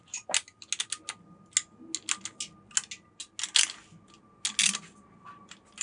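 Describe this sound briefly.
Socket ratchet clicking in short, irregular runs as the nuts on the camshaft bearing caps of a VW 16V cylinder head are gradually snugged down by hand, with light taps of steel tool on metal.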